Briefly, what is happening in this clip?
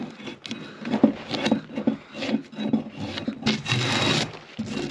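Drawknife peeling bark off a large log by hand.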